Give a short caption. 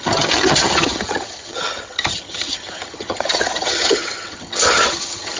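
Dry reed stalks rustling and crackling as a person moves through a reed bed, in irregular bursts.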